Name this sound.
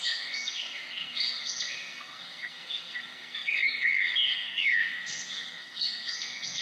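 birds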